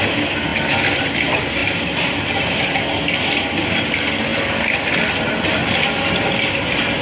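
Industrial egg breaking and separating machine running: a steady, dense clatter of many small clicks from its mechanism over a continuous rushing noise.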